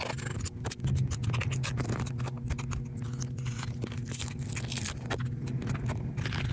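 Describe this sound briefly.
Small screwdriver and pry tool clicking and scraping against the metal shields, screws and frame of an opened iPhone as it is taken apart: a long run of sharp little clicks and scrapes.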